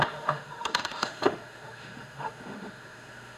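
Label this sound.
handling noise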